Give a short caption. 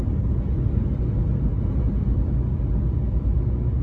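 Steady low road and engine rumble inside a vehicle's cabin cruising at highway speed, with no change over the whole stretch.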